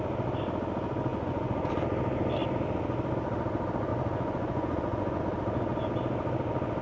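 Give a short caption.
Motorcycle engine running steadily at low speed near idle, with no revving.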